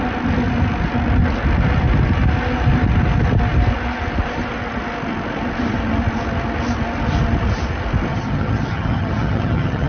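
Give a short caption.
Bicycle riding along city streets with traffic around: steady rolling and street noise.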